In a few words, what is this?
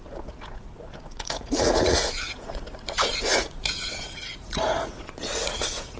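noodle slurping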